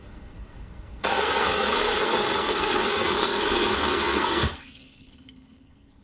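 Water gushing into a metal bowl of mixed multigrain rice to wash it. It starts suddenly about a second in and cuts off abruptly about three and a half seconds later.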